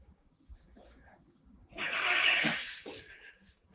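Small motion-sensor trash can's motorised lid opening, a whir of about a second that starts about two seconds in.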